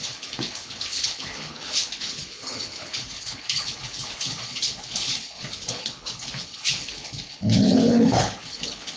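Kerry blue terriers' claws clicking and tapping on a hard wood-effect floor as the mother and pups move about. About seven and a half seconds in, one of the dogs gives a single loud, low vocalization lasting nearly a second.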